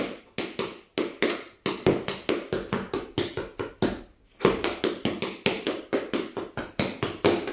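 Tap shoes striking the floor in quick rhythmic runs of taps as a tap time step is danced, with a short pause about halfway through.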